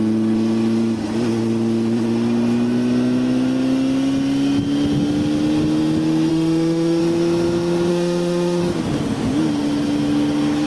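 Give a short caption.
Honda Hornet 600's inline-four engine running under load while riding. Its pitch climbs, sags slowly and climbs again.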